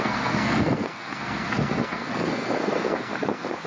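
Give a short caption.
Heavy earthmoving machinery running. First a tipper truck's diesel engine with its raised bed emptying soil.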